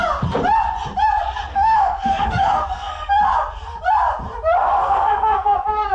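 A very high-pitched voice laughing in a continuous run of short snickers and giggles.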